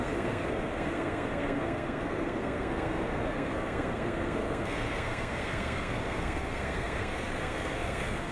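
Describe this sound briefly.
Typhoon-force wind and driving rain, a steady heavy rush of noise.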